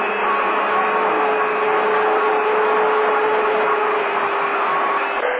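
CB radio receiver on channel 28 hissing with steady static between skip transmissions, with a faint steady whistling tone under it. The static drops out abruptly just before the end.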